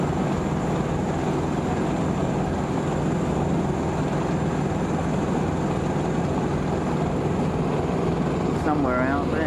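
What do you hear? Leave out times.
A sailing yacht's engine running at a steady, even drone while the boat motors along at sea.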